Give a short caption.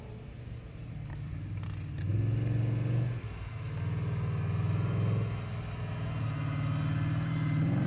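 Off-road 4x4 engine revving hard and easing off again and again as the truck drives over a muddy, rutted grass slope, its pitch rising and falling.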